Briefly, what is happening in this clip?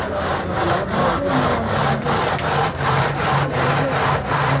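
Hand-made sheer yakh being churned.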